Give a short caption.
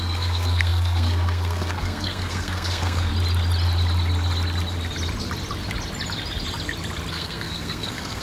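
Forest ambience: a steady rushing hiss with small birds singing short, high repeated phrases throughout.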